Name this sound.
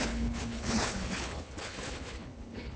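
food handling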